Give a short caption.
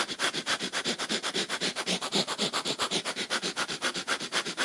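Breath of fire: fast, forceful breathing in and out through the nose in an even, unbroken rhythm.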